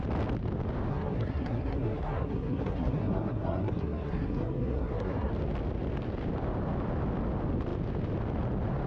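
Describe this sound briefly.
Loud, steady rush of freefall wind over the camera microphone.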